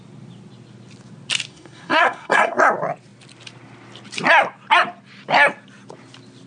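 Pit bull puppy barking: two bursts of short barks, about two seconds in and again about four seconds in.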